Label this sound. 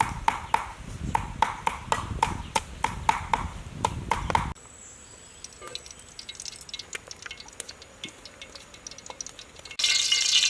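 knife chopping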